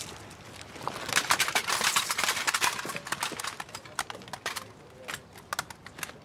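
Clatter and shuffling of a crowd of soldiers on rubble: a dense run of short clicks and knocks, thickest about one to three seconds in, then thinning to scattered clicks.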